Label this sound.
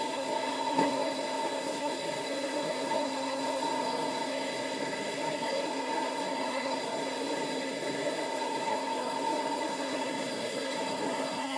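milling machine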